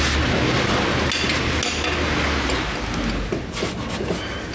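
Steel socket tool clinking against the transfer case fill plug and the metal around it while it is fitted to the plug's 1/2-inch square recess. There are a few sharp metallic clinks between about one and two seconds in, and fainter ones later, over a low steady hum.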